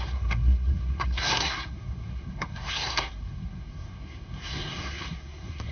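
Plastic toy gear set being handled: four short rasps of plastic rubbing on plastic, with a few light clicks between them.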